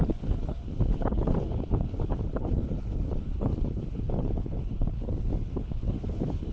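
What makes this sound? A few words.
wind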